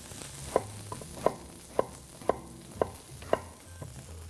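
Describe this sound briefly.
Vegetable strips sizzling steadily in hot oil in a wok, with a knife chopping zucchini on a wooden cutting board.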